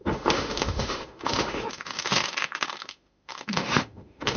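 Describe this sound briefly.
Clear plastic bags of LEGO pieces crinkling as they are picked up and handled, in several bursts with short pauses between them.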